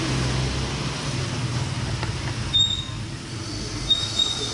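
Steady low mechanical rumble, like engines or traffic running in the background, with a thin high whine that sounds briefly about three seconds in and again near the end.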